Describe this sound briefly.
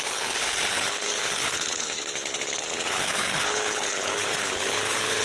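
String trimmer with a metal disc cutting head running at speed and cutting through lawn grass.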